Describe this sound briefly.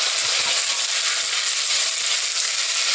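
Onion, carrot and pepper frying with tomato paste in a pot, stirred with a spatula: a steady sizzle with light scraping.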